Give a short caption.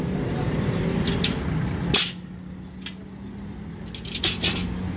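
Steel leaf-spring leaves clanking and clinking against each other and the concrete as they are handled, a handful of separate sharp metal knocks, over a steady low rumble of traffic.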